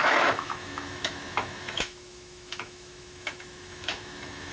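Small portable electric sewing machine running for about a second, with a couple of brief breaks, then stopping. It is followed by a scattering of light clicks and ticks from handling the machine, one sharper than the rest.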